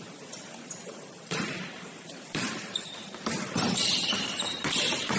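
Basketball bouncing on the court in an uneven series of sharp thuds, beginning about a second in and coming faster toward the end.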